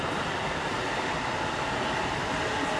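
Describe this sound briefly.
Trains running past a level crossing, wheels clattering on the rails.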